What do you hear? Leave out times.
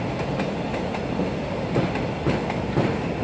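Container freight train rolling past: a steady rumble of steel wheels on rail.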